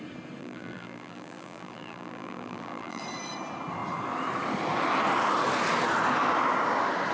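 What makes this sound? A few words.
vehicle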